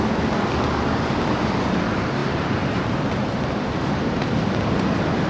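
Cars passing on a busy coastal road: a steady wash of traffic noise with no single event standing out.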